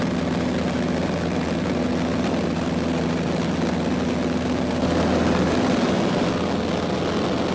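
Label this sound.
airplane engine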